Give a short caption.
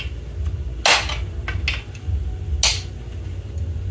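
Irregular sharp metal clicks and clinks of a hand tool against the oil pump nuts and washers as they are fitted and tightened on the timing side of a 1977 Triumph Bonneville T140V engine.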